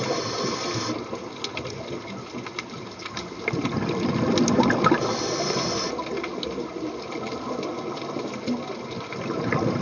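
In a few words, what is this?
scuba regulator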